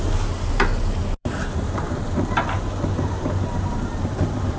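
Wooden spatula stirring and scraping Maggi noodles in a non-stick wok over light sizzling, with a few short scrapes about a second in and again past two and a half seconds.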